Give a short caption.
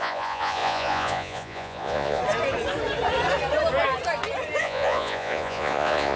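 Several people talking at once: loud, overlapping crowd chatter with no clear words.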